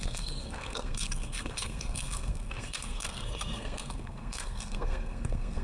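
Close-miked mouth sounds of a person chewing a mouthful of biryani: wet chewing and lip smacks, broken by several sharp crunchy clicks.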